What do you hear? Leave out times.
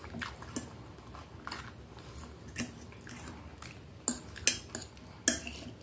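Cutlery clinking and scraping against a dish in irregular sharp clicks, a few of them loud, with chewing close to the microphone.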